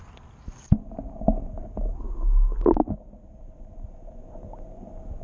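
Sound through a camera plunged under the water: a knock about half a second in as it goes under, then dull, muffled knocks and a gurgle, loudest about two and a half seconds in, as a crappie is let go by hand.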